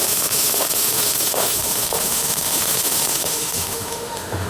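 Chopped onion sizzling as it fries in hot oil in a pot, with a few light clicks scattered through. The sizzle dies down about four seconds in.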